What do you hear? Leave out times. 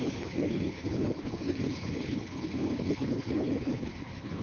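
Kubota rice combine harvester running steadily as it cuts and threshes rice, a constant low engine hum.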